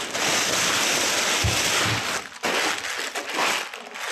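Thin clear plastic bag crinkling and rustling as it is pulled off a small inverter welding machine, loudest in the first two seconds, then in patchier rustles, with a couple of soft knocks.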